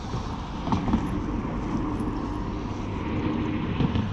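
An engine droning steadily: a low hum with wavering higher tones.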